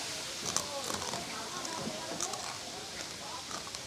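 Small cooked crabs being chewed shell and all, with a few sharp crunches, over faint background chatter.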